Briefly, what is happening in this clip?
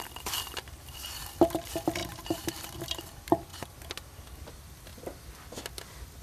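Light clinks and knocks of kitchen utensils.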